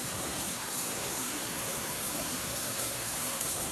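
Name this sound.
spray gun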